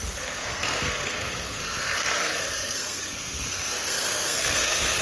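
Small electric motors and plastic gears of toy vehicles running steadily, with wheels rolling on a stone floor, as a toy tractor and a remote-control rock crawler move together joined by a tow rope.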